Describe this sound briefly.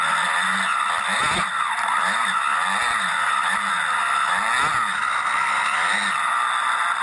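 Small off-road racing engine heard close from an onboard camera, revving hard and easing off over and over.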